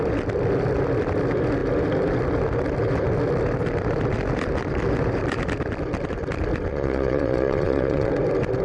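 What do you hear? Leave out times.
Steady wind rush and road rumble on the microphone of a camera mounted on a moving fixed-gear bicycle.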